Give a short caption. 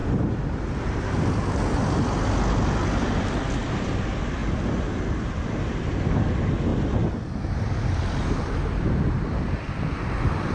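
Steady wind rush and low rumble on a cycling GoPro's microphone while riding along a road, with traffic noise.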